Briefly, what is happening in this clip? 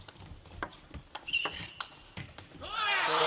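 Table tennis ball struck back and forth in a rally: a run of sharp, irregular clicks of the celluloid ball on rackets and table.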